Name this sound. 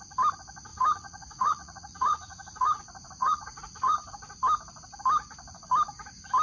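waterhen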